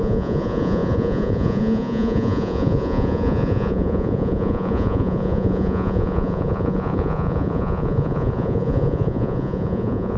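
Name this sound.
race car engine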